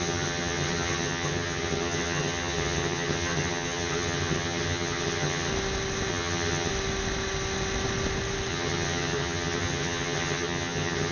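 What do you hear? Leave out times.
Radio-controlled model airplane's motor and propeller running at a steady pitch, heard from the onboard camera, with constant wind rush over the microphone.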